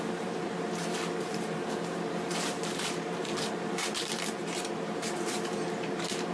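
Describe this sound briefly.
Grocery items in plastic packaging being handled and set down on a table.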